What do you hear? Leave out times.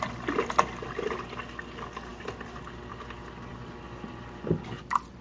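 Water from a Kenmore Elite side-by-side refrigerator's door dispenser running into a plastic cup, now flowing through the newly replaced water inlet valve.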